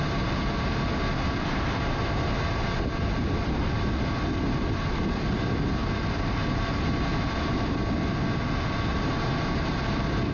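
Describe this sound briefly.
Sur Ron Light Bee electric dirt bike running at a steady speed, its motor giving a steady whine of several high tones over heavy wind rumble on the microphone.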